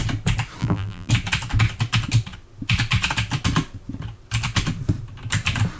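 Typing on a computer keyboard: a run of quick, irregular key clicks broken by two short pauses.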